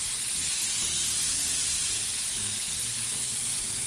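Self-service car wash pressure wand spraying a high-pressure jet of water onto the wet concrete floor, a steady hiss.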